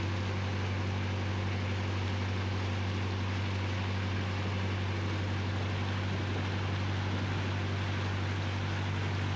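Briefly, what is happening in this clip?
Wooden river boat's engine running steadily at one unchanging pitch while under way, with a steady hiss over it.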